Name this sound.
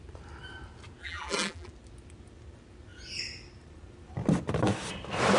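knocks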